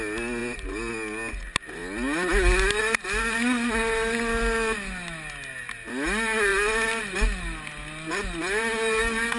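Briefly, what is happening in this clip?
Dirt bike engine ridden hard, its revs climbing and dropping again and again through the gears.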